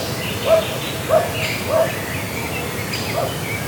Kastav, Sporova jama, Blackbirds
Blackbirds in forest near Kastav, Spring time.